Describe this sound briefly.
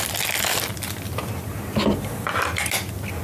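Clear plastic bag crinkling as a handheld radio battery is unwrapped by hand.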